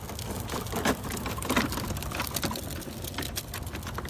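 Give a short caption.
Abarth pedal go-kart rolling along a concrete path.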